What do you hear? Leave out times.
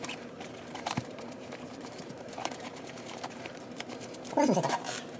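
Relacing a Mizuno baseball glove: scattered clicks and clinks of a metal lacing tool, with leather lace rubbing as it is pulled through the glove's lace holes.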